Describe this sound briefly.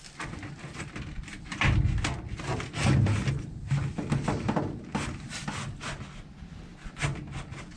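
A furnace air filter being pushed into its slot in the sheet-metal furnace cabinet: irregular knocks, clicks and scraping of handling.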